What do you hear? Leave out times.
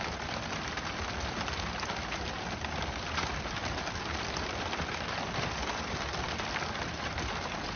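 Steady hiss and splash of water spray from the stern sprayers of a pole-and-line tuna boat, with the sea churning under them. Scattered small slaps and knocks run through it, and a low rumble sits beneath.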